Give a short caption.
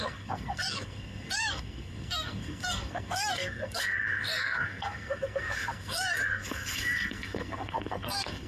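Very young kitten mewing over and over.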